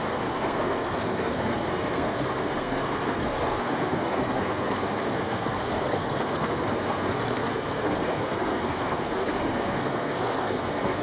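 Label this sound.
stream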